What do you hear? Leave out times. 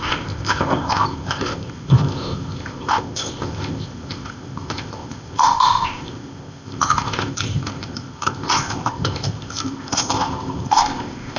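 Close chewing of tanghulu, fruit in a hard candy-sugar glaze: the sugar shell cracking and crunching between the teeth, with scattered small clicks and wet mouth sounds.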